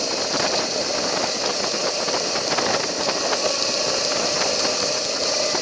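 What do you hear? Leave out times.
Suzuki V-Strom motorcycle running steadily while being ridden, its engine hum mixed with steady rushing noise.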